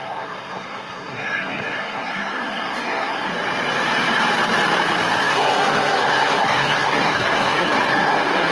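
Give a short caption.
Virgin Trains Class 221 Super Voyager diesel multiple unit passing close by.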